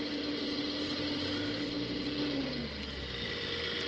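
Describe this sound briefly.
Electric hydraulic pump and motors of a 1:14 scale RC hydraulic excavator running with a steady whine, joined by lower motor hums that rise and fall as the machine works.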